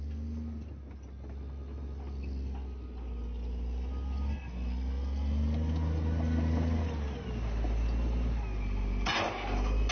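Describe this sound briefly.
Large crawler bulldozer's diesel engine working under load while pushing a huge boulder, its pitch climbing and dropping as the load changes and growing louder as it goes.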